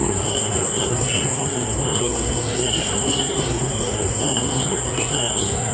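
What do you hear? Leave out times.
Insects chirping.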